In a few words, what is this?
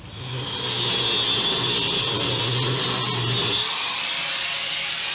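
angle grinder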